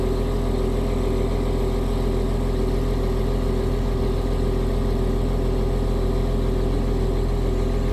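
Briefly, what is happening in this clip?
Scania R truck's diesel engine running steadily, driving the loader crane's hydraulics while the crane boom is moved.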